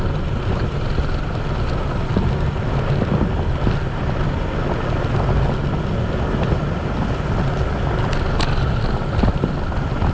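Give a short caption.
Steady wind buffeting a bike-mounted camera's microphone while riding a dirt road, over a low rumble of the tyres on gravel, with a few sharp ticks of stones or rattles.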